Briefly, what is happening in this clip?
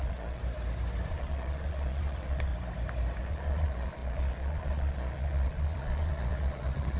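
Diesel locomotives of a stopped freight train idling with a steady low rumble.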